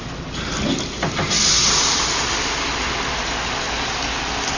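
Shower water turned on about one and a half seconds in: a sudden steady hiss of spray that is loudest for about a second, then settles to a steady lower level.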